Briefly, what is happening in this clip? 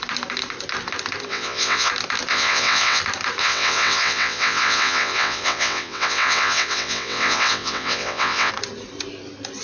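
Wooden stick stirring a thick mixture of shampoo and hand wash in a clear bowl, with rapid, irregular clicking as the stick knocks and scrapes around the bowl.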